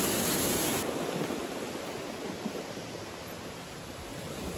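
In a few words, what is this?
waves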